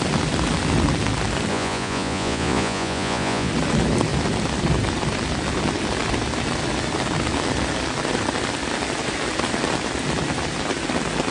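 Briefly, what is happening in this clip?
Heavy rain falling, a steady, even wash of drops on the surfaces around.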